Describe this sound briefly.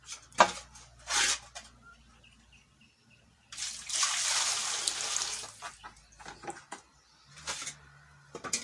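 Metal cooking pots clanking on the floor and water splashing as peeled potatoes are washed by hand in a metal pot, with a long stretch of splashing or pouring.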